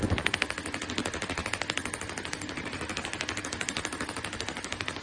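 Ultrasonic skin scrubber handle of a hydrofacial machine running in a pulsed working mode, pressed against the skin: a fast, even rattle of clicks, more than ten a second. A louder low knock comes right at the start.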